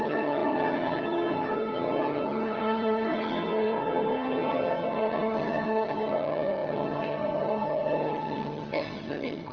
Auditorium Rainier III, Monaco - Orchestra tune up
The Monte-Carlo Philharmonic Orchestra tune up before the start of a show.
Recorded on an Olympus VN8600 internal mics.